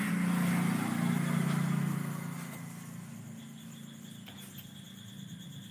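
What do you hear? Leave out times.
A motor vehicle engine running over a steady low hum.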